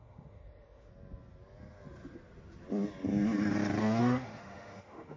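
1996 KTM 125 SX two-stroke single-cylinder engine, faint and distant at first, then loud as the bike comes closer and revs up with rising pitch about two and a half seconds in, easing off after a second and a half.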